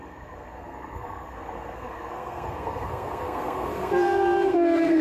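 Northern Class 156 diesel multiple unit approaching, its running noise building steadily, then sounding its two-tone horn about four seconds in: a higher note followed by a lower one.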